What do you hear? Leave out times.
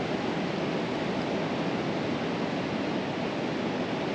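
River water rushing steadily, the river running high after heavy rain.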